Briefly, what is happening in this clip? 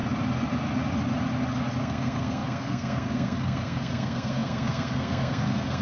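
New Holland combine harvester running steadily while harvesting rice, a constant engine sound that stays the same throughout.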